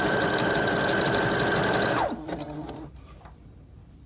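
Brother electric sewing machine running at full speed on a wide zigzag stitch through doubled hair wefts, its motor whining steadily over rapid needle clicks. The whine winds down and the machine stops a little over two seconds in.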